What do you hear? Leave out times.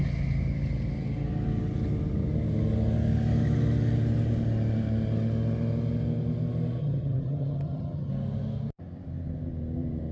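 Motorcycle engines passing one after another through a hairpin bend, their pitch rising and falling as the riders ease off and accelerate out of the curve. Three abrupt cuts break the sound into separate passes.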